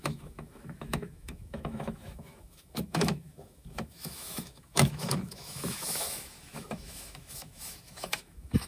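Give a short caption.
Plastic fridge-vent parts on a motorhome's side wall being handled: the winter cover is worked out of the vent frame and the slatted grille is fitted in its place, making short plastic knocks, clicks and rattles.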